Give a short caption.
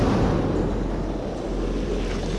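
Shallow surf foaming and washing around the legs, with steady wind noise on the microphone.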